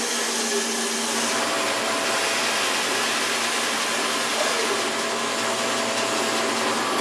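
15-inch bandsaw with a riser block, running steadily while its blade rips lengthwise through a bark-covered log to cut a flat footing off one side.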